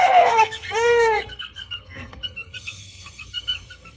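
Rubber giraffe squeaky toy squeaking as it is squeezed: a loud squeak about a second in, then a run of short, higher squeaks.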